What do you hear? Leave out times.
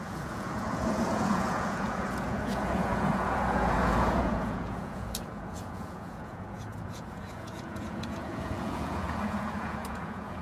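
Bosch cordless drill-driver running a wheel bolt into a car's hub, started and stopped in several short bursts as the bolt tightens, until the screwdriver bit's shank snaps off.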